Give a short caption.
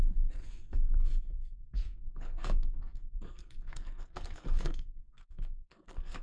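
Sports card boxes and packs being unwrapped and handled: a dense, irregular crinkling and clicking of plastic wrap and foil packs, with low knocks of cardboard and packs set down on the table.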